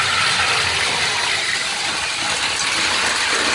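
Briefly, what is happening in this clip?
Motorised plastic toy train running along plastic track: a steady whirring rattle of its small motor, gears and wheels.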